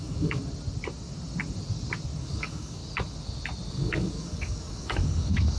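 Footsteps of someone walking on pavement, an even tick about twice a second, over a steady hum of cicadas singing in the summer heat.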